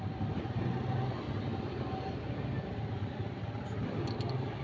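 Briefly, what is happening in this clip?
Motor scooter engine running low and steady at idle amid street traffic noise.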